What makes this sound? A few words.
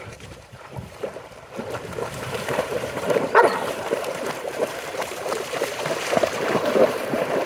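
dog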